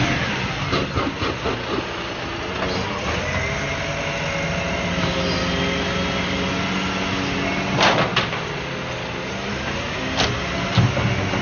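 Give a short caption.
Mercedes-Benz Econic side-loading garbage truck's diesel engine running, its pitch rising and falling repeatedly as the truck works the bins and pulls away.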